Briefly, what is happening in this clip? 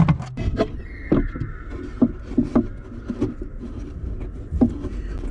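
Cordless drill/driver driving self-tapping screws through a metal drawer slide into plywood.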